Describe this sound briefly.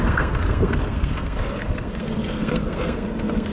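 Mountain bike riding fast down a rough fell track.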